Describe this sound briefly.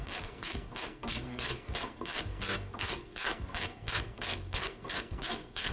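Screws of a drill press's depth stop indicator block being turned out with a screwdriver.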